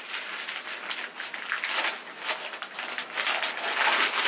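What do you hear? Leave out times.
Hand work with boards and loose objects.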